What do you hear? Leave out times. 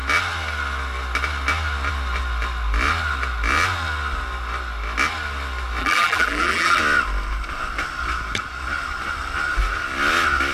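Dirt bike engine revving up and falling back again and again as it rides a rough trail, with scattered knocks and rattles from the bike over bumps.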